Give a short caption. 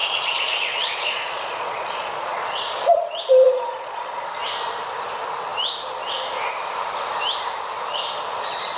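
Recorded birdsong.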